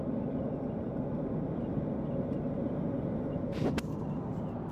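Steady engine and road noise inside a Land Rover LR3's cabin while it drives along, with a sharp click about four seconds in.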